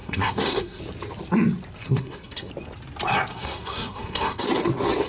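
A person loudly slurping and sucking up wide flat noodle strips (banmian), in several noisy slurps with wet eating sounds between them.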